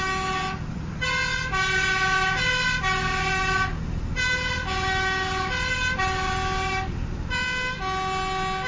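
Fire engine's two-tone siren alternating between a low and a high note, with a short break every few seconds, heard from inside the cab over the truck's engine running.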